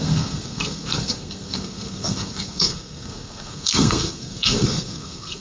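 Close-miked chewing of a mouthful of hamburger: irregular wet mouth clicks and lip smacks, loudest about three and a half seconds in and again near the end.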